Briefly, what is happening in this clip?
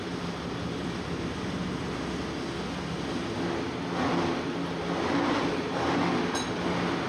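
Metal-on-metal work at a truck's rear wheel hub and brake assembly.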